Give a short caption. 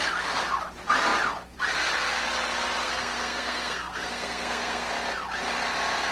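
Chainsaw engine running and being revved, its note sliding down several times as the throttle is let off.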